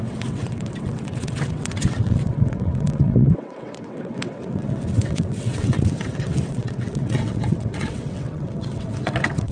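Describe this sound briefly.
Dry leaves rustling and crackling as they are handled and begin to burn.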